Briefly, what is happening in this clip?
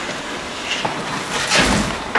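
Virutex PEB250 portable edgebander running steadily as it feeds edge banding tape along a panel edge, with scattered knocks and clacks.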